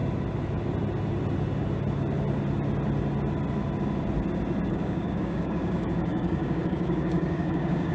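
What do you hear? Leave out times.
Single-car diesel railcar coming into a station, its engine drone and running noise growing louder as it nears.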